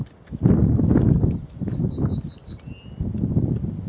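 An ortolan bunting sings one short phrase about two seconds in: a quick run of five or six high, ringing notes, then one lower, drawn-out note. Louder low rumbling gusts of wind on the microphone come and go around it.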